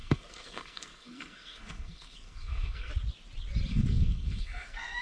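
A goat bleating: one drawn-out call near the end, over a low rumble.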